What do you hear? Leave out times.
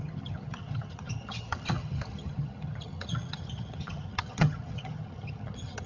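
Table tennis doubles rally: the ball clicks sharply, again and again and at uneven gaps, off rubber-faced bats and the table.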